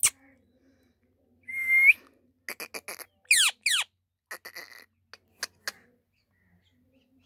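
Indian ringneck parakeet calling: three sharp squeaks, then a loud whistle that rises at its end about one and a half seconds in. Quick chirps and two falling whistles follow, with a few more short squeaks after them.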